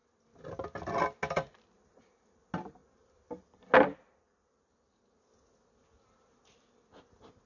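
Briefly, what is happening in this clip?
Honeybees buzzing in a steady hum around an open hive, with wooden scrapes and knocks as the hive's parts are handled.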